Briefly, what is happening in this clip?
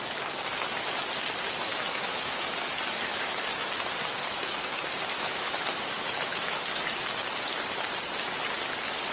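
Steady rain falling: an even hiss with a fine patter of individual drops, unchanging in strength.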